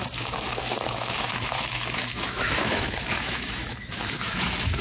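Plastic crinkling and crackling of an insulated flex duct's jacket and inner liner as gloved hands work it over the end of a 6-inch round metal pipe, with scattered sharp crackles.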